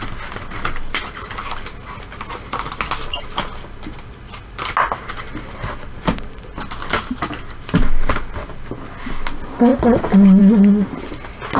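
Rigid plastic card holders clicking, tapping and sliding against each other and the tabletop as a stack of cards is sorted by hand, with scattered light clicks and one sharper click about five seconds in. A brief voice sound near the end.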